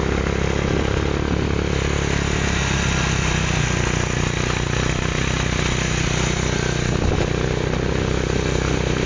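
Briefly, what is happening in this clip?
Motorcycle engine running steadily while riding, heard from on the bike.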